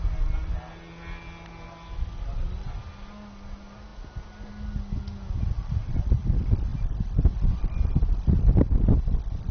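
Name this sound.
wind noise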